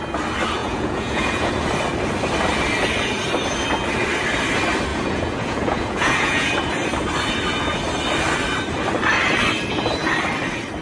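Railway train running on the rails: a steady rolling noise, with high wheel squeal swelling and fading several times.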